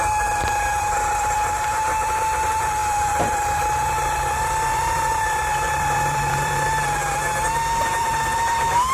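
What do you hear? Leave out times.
Mini quadcopter's brushless motors whining in flight.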